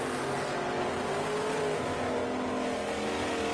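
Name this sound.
drag car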